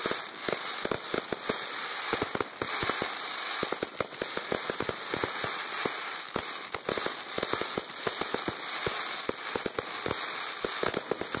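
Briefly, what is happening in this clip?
Fireworks going off.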